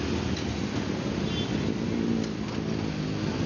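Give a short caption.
Engines of several large touring motorcycles running as the group rides off.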